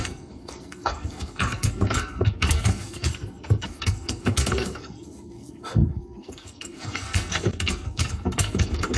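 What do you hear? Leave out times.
A puppy's claws scrabbling at the plastic drawer of an open refrigerator, in irregular bursts of rapid clicking taps with short pauses between.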